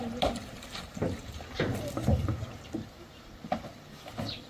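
A few faint, scattered knocks and clicks, the sharpest about half a second in and a small cluster between one and two and a half seconds in.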